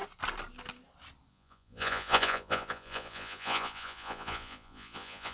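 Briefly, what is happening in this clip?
Handling noise of Canadian polymer banknotes and a plastic binder envelope: short clicks and crinkles.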